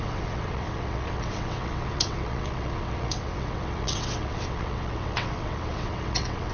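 Light, scattered clicks, about ten in all, from small lock parts being handled: the brass plug of a disassembled Corbin cabinet lock and tweezers holding its pin tumblers. A steady low hum runs underneath.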